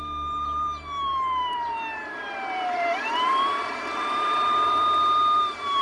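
Ambulance siren wailing: a high tone holds for about a second, slides slowly down over two seconds, swoops quickly back up and holds, then starts falling again near the end.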